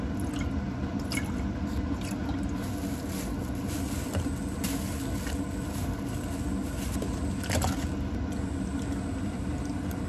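Cooking in a stainless steel pot on an induction cooktop: metal tongs and ingredients moving in broth, with scattered light clicks and wet handling sounds over a steady hum.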